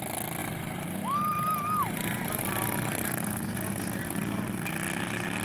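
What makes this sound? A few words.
lawnmower engine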